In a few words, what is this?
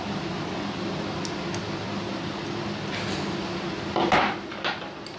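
metal tool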